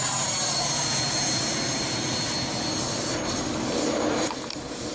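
Freewing Avanti 80 mm electric ducted-fan RC jet in flight: a steady rushing whine with a high tone that slowly falls in pitch, easing slightly near the end, with a couple of sharp clicks late on.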